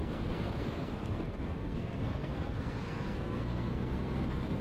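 Steady wind rush buffeting the microphone and road noise from a motorcycle travelling at speed, with a low engine drone underneath.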